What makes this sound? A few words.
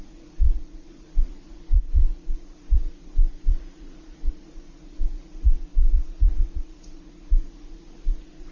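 drone and thumps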